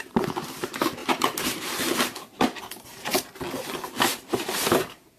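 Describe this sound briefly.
Cardboard toy box being opened by hand: the flap pulled open and the packaging handled, with irregular scraping, crinkling and small clicks.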